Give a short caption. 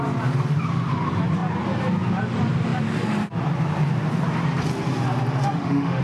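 Several banger racing cars' engines running and revving hard together, with tyres skidding on the loose track surface. A crowd's voices are mixed in.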